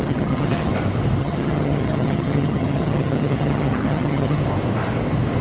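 Steady loud rumbling background noise, with a few faint knife taps on a chopping board as shallots are diced.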